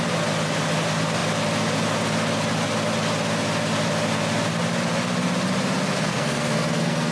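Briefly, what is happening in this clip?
Tuned Subaru Impreza WRX STI's turbocharged flat-four engine and exhaust on a rolling-road dyno, pulling in gear.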